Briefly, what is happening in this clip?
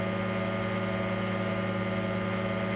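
Aerochute powered parachute's engine and propeller running steadily in cruise flight.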